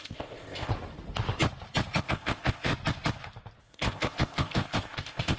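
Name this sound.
gunfire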